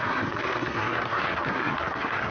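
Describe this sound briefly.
Steady wind rushing over the microphone with road and engine noise from a moving vehicle.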